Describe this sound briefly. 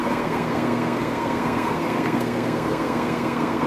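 Steady, even machine hum, with a few light metallic clicks as the starter gear is handled and turned against the crankshaft splines.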